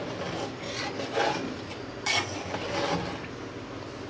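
A ladle stirring thick mutton curry in an open metal pressure cooker, soft scraping against the pot with one sharper clink a little over two seconds in.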